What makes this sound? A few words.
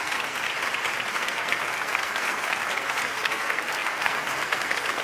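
applause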